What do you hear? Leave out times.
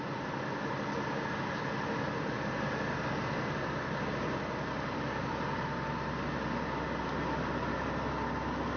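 Heavy diesel semi-truck engine idling steadily.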